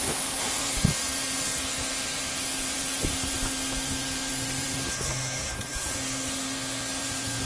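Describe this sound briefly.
Handheld hot-air welding gun blowing steadily, a constant hiss with a motor whine and hum, as it heats the lap seam of an SBS bitumen roofing membrane.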